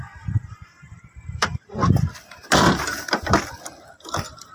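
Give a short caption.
Several sharp knocks and clunks from handling a car's doors and body.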